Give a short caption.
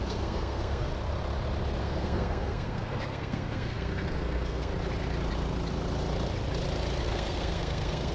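Racing go-kart engine running hard on track, heard from on board the kart; a steady, loud engine note that rises and falls a little with the revs.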